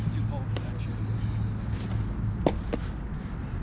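A fastball of about 86–87 mph popping into a catcher's mitt once, a single sharp, loud smack about two-thirds of the way through, followed by a smaller click.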